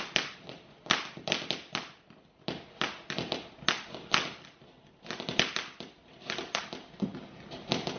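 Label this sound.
firework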